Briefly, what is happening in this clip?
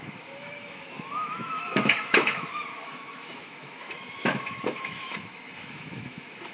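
Alpine coaster sled running along its steel rails.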